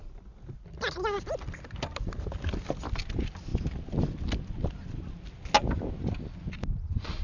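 Footsteps and handling noise as a person gets out of a car and walks to its front: irregular knocks and clicks, a short voice-like sound about a second in, and one sharp click about five and a half seconds in.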